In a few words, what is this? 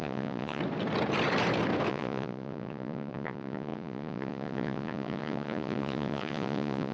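wind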